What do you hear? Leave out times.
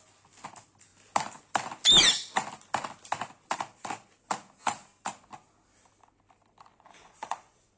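Indian ringneck parakeet pecking at a plastic pencil box with its beak.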